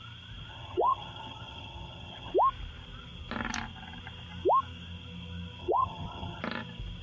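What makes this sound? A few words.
notification sound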